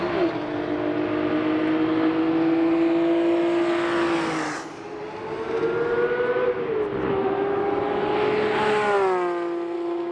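Two sports cars pass close at full throttle, their high-revving engines holding a steady high pitch and then dropping sharply as each goes by, about four and a half seconds in and again about nine seconds in. The second is a 992-generation Porsche 911 GT3's naturally aspirated flat-six.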